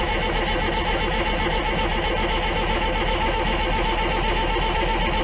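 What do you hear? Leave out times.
Detroit Diesel 6V92 two-stroke V6 diesel idling steadily just after a cold start.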